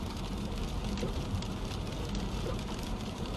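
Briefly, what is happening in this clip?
Steady road noise heard from inside a car at highway speed on wet pavement: tyres hissing on the wet road, with rain falling on the windshield.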